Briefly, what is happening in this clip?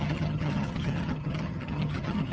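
Rain falling steadily on a car, heard from inside the cabin: a soft even hiss of rain on the roof and glass, flecked with many small drop ticks.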